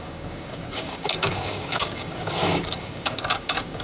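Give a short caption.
Irregular small metallic clicks and ticks as a screw with a wavy washer is started by hand and turned with a 1/8-inch Allen wrench into a drive motor's mounting plate.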